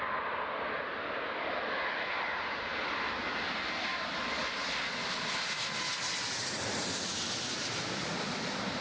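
Emirates Boeing 777-300's twin turbofan engines at approach power as the airliner passes low overhead on short final to land: a loud, steady rush of jet noise with a faint whine early on. The hiss grows brightest as it passes directly overhead about six and a half seconds in.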